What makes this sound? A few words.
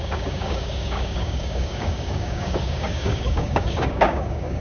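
locomotive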